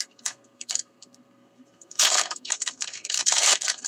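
A few light clicks and taps, then, about two seconds in, the crinkly foil wrapper of a football card pack crackling and tearing as it is pulled open.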